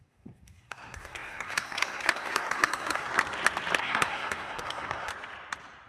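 Audience applauding as a young pianist comes up to the piano. The clapping starts about half a second in and dies away near the end.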